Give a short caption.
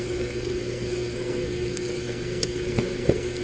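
Pomelo being peeled by hand: the white pith is torn away.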